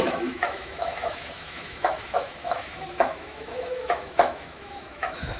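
Metal spatula scraping and clinking against a hammered metal kadai as onions and tomatoes are stirred and sautéed, over a faint sizzle of frying. The clicks come irregularly, the sharpest about four seconds in.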